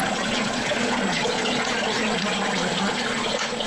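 A pellet stove's blower fan running steadily, a rushing noise with a low hum, as the stove tries to light, with a few sharp clicks.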